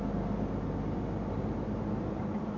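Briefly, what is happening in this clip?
Truck engine and road noise heard inside the cab while driving: a steady low drone with a constant hum, and a few faint light ticks.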